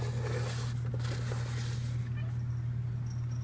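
A steady low hum, with faint rustling and a couple of light clicks, about a second apart, from the camera being handled.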